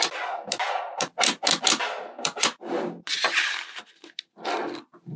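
Small magnetic balls clicking and clacking as little clusters of them snap onto a panel built of magnetic balls: irregular sharp clicks with a light rattle between them, and a short spell of rattling around the middle.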